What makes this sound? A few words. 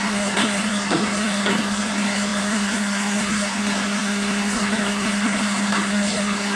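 spatula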